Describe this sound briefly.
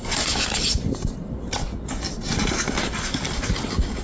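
Unboxing rustle: a cardboard product box and its paper inserts being handled and slid out, with irregular scrapes, crinkles and small clicks of packaging.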